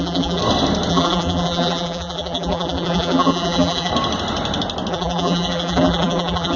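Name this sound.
diesel train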